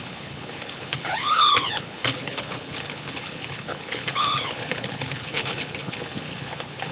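Eleven-day-old kitten mewing: two thin, high mews, the first a little under one and a half seconds in, rising then falling, the second shorter and falling about halfway through. Faint scattered clicks.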